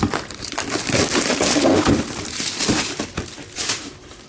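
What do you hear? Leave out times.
Clear plastic shrink-wrap being torn and crumpled off a sealed cardboard box, in a long run of irregular crinkles and rips as the box is unwrapped and opened.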